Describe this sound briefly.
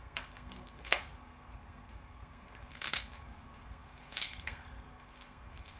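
Packing material crinkled and torn by hand while a parcel is unwrapped.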